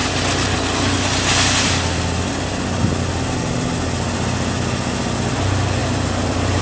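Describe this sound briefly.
CAT 330D hydraulic excavator's diesel engine running, its pitch and load shifting as the machine works with a demolition attachment, with a faint wavering whine over it. Sharp cracks and crashes of breaking masonry and falling debris come through.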